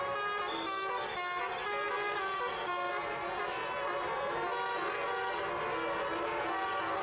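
Tour bus's telolet horn playing a tune: several horn tones sounding together, stepping from note to note every fraction of a second without a break.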